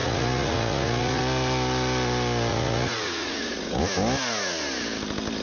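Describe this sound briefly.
Stihl 023 two-stroke chainsaw on a test run after a fuel-line replacement.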